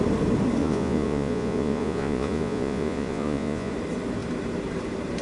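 Cabin noise of a Boeing 737-700 heard from a window seat by the wing: the CFM56-7B jet engines and air conditioning make a steady drone with a faint hum, gradually getting quieter.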